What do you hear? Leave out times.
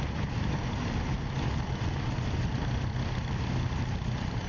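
Quad bike engine running steadily at road speed, with wind rushing over the helmet-mounted camera's microphone.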